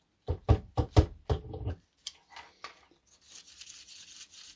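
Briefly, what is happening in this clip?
Hands working small parts of a model truck gearbox.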